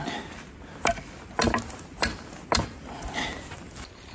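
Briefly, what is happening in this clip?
Hatchet chopping at the base of a thin sapling.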